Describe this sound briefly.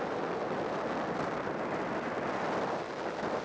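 Wind rushing over the microphone of a camera on a moving motorcycle, swelling and easing in gusts, with the motorcycle's engine running underneath at road speed.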